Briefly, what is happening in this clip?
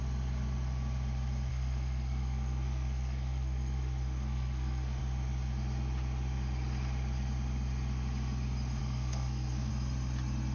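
Kubota LX2610 compact tractor's three-cylinder diesel engine running steadily at an even speed.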